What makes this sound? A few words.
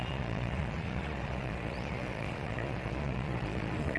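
background rumble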